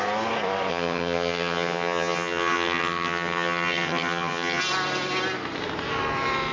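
Superbike racing motorcycle engines at high revs, several bikes running together, their pitch bending and shifting several times as the throttle and gears change.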